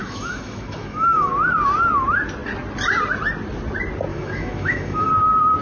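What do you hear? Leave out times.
Alexandrine parakeet whistling: a warbling whistle, rising whistles and short held notes.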